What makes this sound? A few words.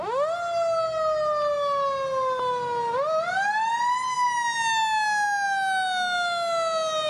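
siren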